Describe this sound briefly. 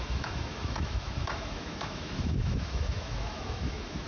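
Sharp clicks and slaps of hands striking together, about two dozen at irregular spacing, with a few low bumps between them.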